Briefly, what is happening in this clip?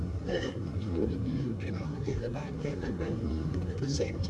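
Steady engine and road noise inside a moving car's cabin, with muffled talk at times.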